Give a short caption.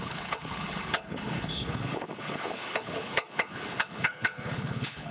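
Metal spatula scraping and clacking against a large flat steel griddle (tawa) as a heap of rice is stirred and tossed, with irregular sharp strikes amid steady scraping.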